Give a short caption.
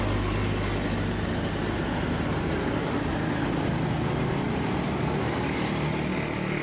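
Honda Vario 2020 scooter's single-cylinder engine running close to the microphone.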